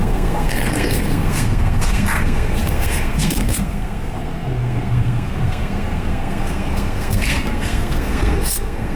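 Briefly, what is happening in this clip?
Suzuki GSX-S1000's 999 cc inline-four idling steadily, a low even hum, with scattered clicks and rustles from close handling and movement around the bike.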